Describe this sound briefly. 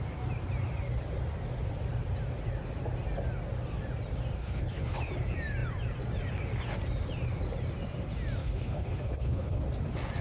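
Insects trilling steadily in a continuous high-pitched tone, with scattered short bird chirps over a faint low rumble.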